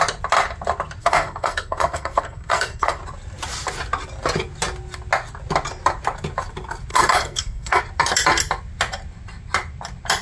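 Irregular small metallic clicks and knocks of hand tools and parts against the magnesium chassis of a Philips IntelliVue MP50 patient monitor as its fasteners are worked loose by hand, with a louder cluster a little past halfway.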